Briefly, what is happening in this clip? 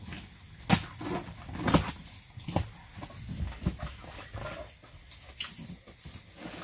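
A cardboard box being unpacked: plastic strapping pulled off, packing tape slit with a knife, the flaps torn open and packing paper rustled, as a run of irregular scrapes, knocks and tearing noises.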